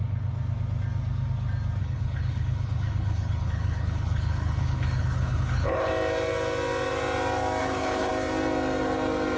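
Canadian National diesel freight locomotive approaching with a heavy low engine rumble. About five seconds in, as it draws alongside, its air horn sounds one long chord of several notes for about four seconds, then stops.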